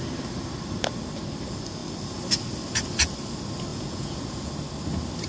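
Domestic turkeys, a flock with strutting toms, giving a few brief squeaky calls, about four, the first about a second in and three more close together in the middle, over a faint low rumble.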